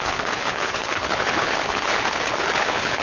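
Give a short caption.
Steady rain falling on a Naturehike Air 12Y tent, with a few single sharper drop impacts standing out now and then.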